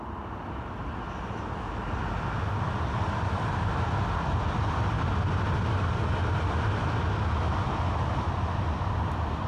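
A vehicle passing by: a steady rushing noise that swells to a peak around the middle and fades away.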